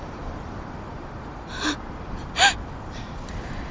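Two short, sharp intakes of breath from a person, about a second apart near the middle, over faint background hiss.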